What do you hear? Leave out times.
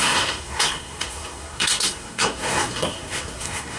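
Metal clinking and clattering as steel exhaust pipe sections and tools are handled on a workbench, in scattered knocks and rattles.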